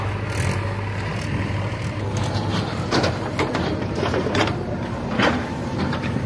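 The diesel engine of a JCB 3DX backhoe loader runs steadily under load. A few sharp knocks and clatters come from about two and a half seconds in, as soil from the bucket drops into the tractor's steel trolley. The loudest comes near the end.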